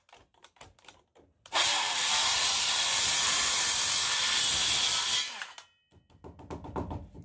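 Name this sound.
circular saw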